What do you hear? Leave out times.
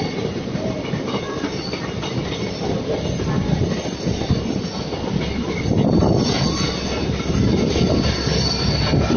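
Moving DEMU passenger train heard from inside the coach: a steady rumble of wheels on rail.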